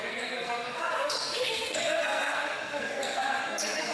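Teenagers' voices and calls echoing in a large sports hall, with a ball bouncing on the gym floor a few times.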